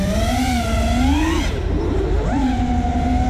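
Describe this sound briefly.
Brushless motors and props of a 5-inch FPV racing quad (Silk V1 motors, Ethix S3 props) whining as it flies. The pitch surges up and drops back again and again with the throttle, over a low wind rumble.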